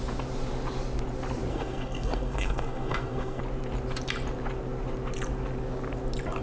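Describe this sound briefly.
Close-miked chewing with the mouth closed, with many small wet clicks spread through, over a steady low hum.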